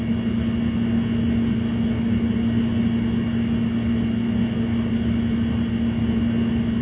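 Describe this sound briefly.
Steady low machine hum on one held pitch, with a rumble beneath it.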